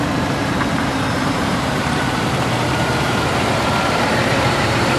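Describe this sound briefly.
Scania R420 truck's straight-six diesel engine running as the truck drives slowly with its semi-trailer, getting steadily louder as it approaches.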